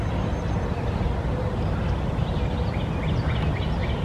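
Outdoor background: a steady low rumble and hiss with a few faint bird chirps in the second half.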